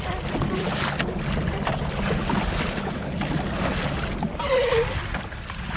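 Wind rushing over the microphone, with water slapping and splashing against a pedal fishing kayak's hull on choppy sea. A brief falling tone sounds about four and a half seconds in.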